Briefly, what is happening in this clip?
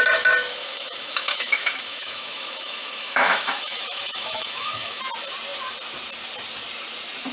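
Butter sizzling steadily in two small enamel saucepans while silicone spatulas stir and scrape.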